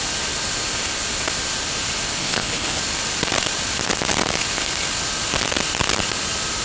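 Steady radio static hiss from the model plane's onboard video link, broken by a couple of clicks and then two bursts of crackling interference, one about halfway through and one about a second later. No motor sound is heard.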